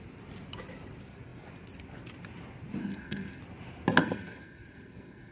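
Scattered small snips and clicks of scissors with handling noise while a ceiling-fan motor stator is rewound, and a louder clack about four seconds in.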